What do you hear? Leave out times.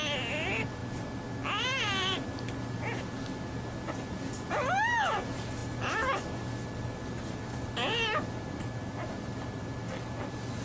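Young clouded leopard kitten mewing while feeding from a bottle.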